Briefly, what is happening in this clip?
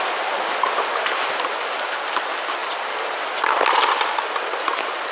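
Sharp cracks of a frontenis rally: the rubber ball struck by racquets and smacking against the frontón wall. There are a few scattered hits.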